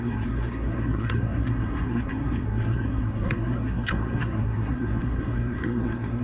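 Newborn kitten suckling from a milk bottle, its mouth making faint, irregular clicks on the nipple about every second, over a steady low hum.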